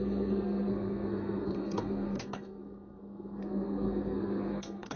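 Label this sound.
sewing machine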